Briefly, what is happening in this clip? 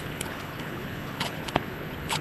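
Scattered light clicks and taps of hands handling things over a faint steady background.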